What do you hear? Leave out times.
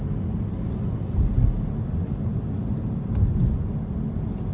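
A car driving, heard as a steady low rumble of engine and road noise, with a dozen short knocks or clicks scattered through it.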